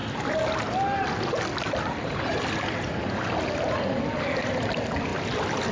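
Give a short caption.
Floodwater sloshing and swishing around a person's legs as they wade through a flooded street.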